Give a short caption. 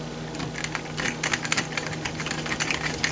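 Many small, irregular clicks and taps of hand-tool work on an RC truck: a screwdriver working small screws and parts into the plastic and metal chassis. A steady low hum runs underneath.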